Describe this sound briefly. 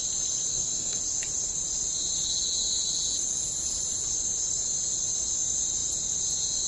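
Insect chorus: a steady, high-pitched chirring.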